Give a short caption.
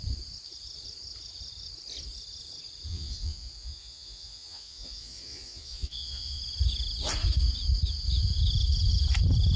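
Steady high-pitched insect chorus with a pulsing, chirping lower band.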